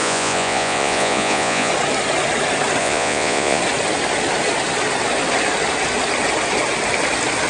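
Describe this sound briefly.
Small rocky stream running steadily over stones and riffles.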